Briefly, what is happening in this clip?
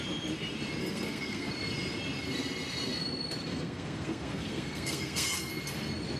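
A Norfolk Southern work train of camp cars and maintenance-of-way equipment rolling slowly past, with a steady rumble of railcars. Its steel wheels squeal on the rails in several high tones that come and go.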